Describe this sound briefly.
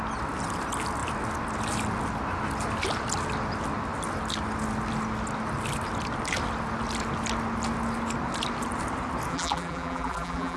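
River water lapping against the bank, with scattered small splashes and drips, over a steady rumble of traffic crossing a bridge.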